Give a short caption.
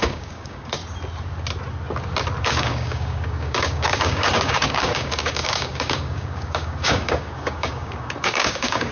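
Panel pieces being pushed back into place and snapped together, making irregular bursts of sharp clicks, rattles and scrapes with quieter gaps between them. A low steady hum runs underneath.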